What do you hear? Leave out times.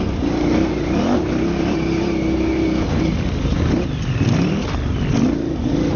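KTM 950 Super Enduro's V-twin engine running hard, heard onboard, with the revs rising and falling as the bike is ridden.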